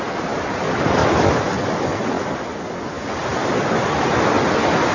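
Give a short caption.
Ocean surf: waves breaking and washing up the beach, the rush of water swelling and easing several times.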